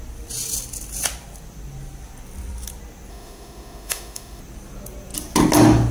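Scissors cutting foam tape into small pieces: a few quiet snips and clicks, then one much louder clack about five and a half seconds in.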